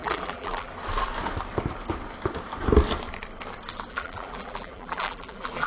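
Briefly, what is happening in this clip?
Handling of HeroClix packaging: a run of small clicks, taps and rustles from plastic figure cases, the cardboard case and a foil booster pack.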